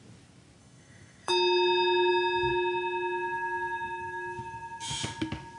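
Tibetan singing bowl struck once, about one and a half seconds in, ringing with a low hum and several higher overtones that fade slowly; a brief rustle near the end. The strike closes a minute of silent meditation.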